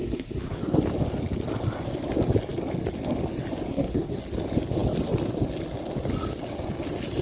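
Bacon-wrapped steak cooking on a hot stone: a steady sizzle with scattered crackles.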